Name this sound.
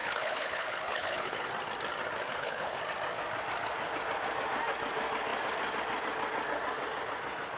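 tractor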